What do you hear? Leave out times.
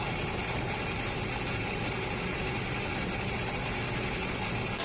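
DTF printer running its print-head cleaning cycle: a steady mechanical whir from the printer's pump and motors.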